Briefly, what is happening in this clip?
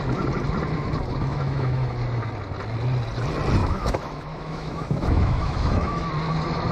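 Homemade electric dirt bike, a converted Honda CR, being ridden: its electric motor and drivetrain whine rises and falls in pitch with the throttle over the noise of the tyres on a leaf-covered trail.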